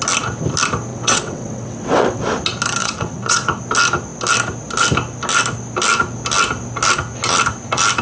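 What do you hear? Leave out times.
Ratcheting combination wrench clicking as it is swung back and forth, running down the 13 mm bolt of an LS valve spring compressor to compress a valve spring.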